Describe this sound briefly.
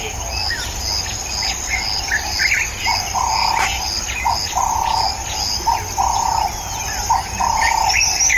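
Crickets and birds.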